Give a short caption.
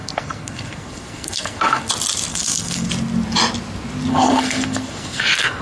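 Close-up chewing of crisp toast: scattered small crunches and mouth clicks throughout.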